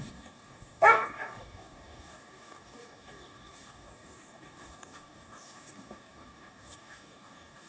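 A dog barks once, short and loud, about a second in, followed by faint rustling and light knocks.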